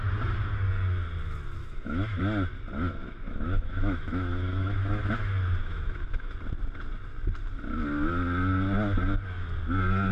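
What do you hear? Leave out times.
KTM 125 SX's single-cylinder two-stroke engine revving up and dropping off over and over as the bike is ridden hard through gears, heard from a helmet camera. A few sharp knocks from the bike over rough ground come through along the way.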